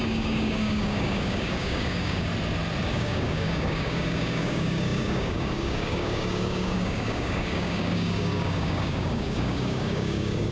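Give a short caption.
Honda Hawk motorcycle's engine running at road speed through a series of bends, its revs rising and falling as the rider rolls the throttle on and off, over a steady rush of wind.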